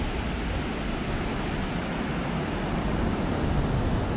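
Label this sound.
wind noise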